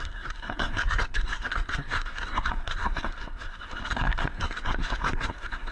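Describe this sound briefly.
Mountain bike descending a rough dirt trail at speed: a continuous clatter of frame, chain and components rattling over rocks and roots, with a steady high buzz underneath and wind rumbling on the microphone.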